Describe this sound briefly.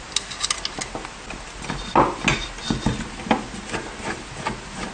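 Small metal and plastic parts of an old electric cooker being handled and fitted with a screwdriver: mostly quiet.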